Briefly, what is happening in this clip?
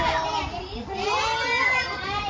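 Many schoolchildren chattering and calling out at once, a steady hubbub of overlapping young voices.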